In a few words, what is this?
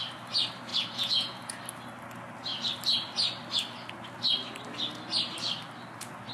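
sparrow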